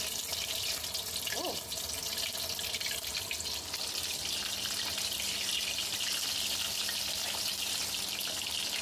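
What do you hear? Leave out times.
Pieces of spice-marinated chicken frying in hot oil in a stainless steel wok: a steady crackling sizzle as more pieces are lowered in with tongs.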